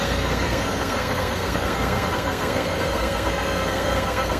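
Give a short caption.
Large LeBlond engine lathe running under power with its chuck spinning: a steady mechanical hum.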